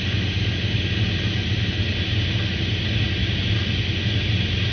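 TIG welding arc on a copper-nickel pipe joint: a steady hiss over a low hum.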